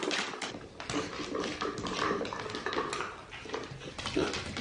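Clear plastic treat-dispenser ball knocking and clicking irregularly on a hardwood floor as a mini pig pushes it with its snout, with the pig's grunts in between.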